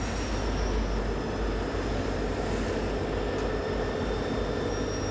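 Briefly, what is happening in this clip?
Diesel locomotive (EMD Geep) engine running with a heavy low drone as a work train of gondola cars rolls past. A thin high whine slowly rises and falls over it.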